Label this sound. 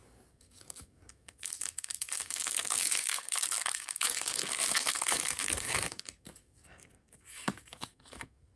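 booster pack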